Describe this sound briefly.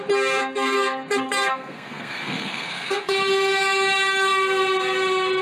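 Truck horns sounding in a series of short toots.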